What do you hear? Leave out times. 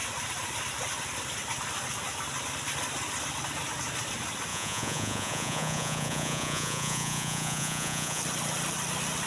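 Motor vehicles passing close by one after another.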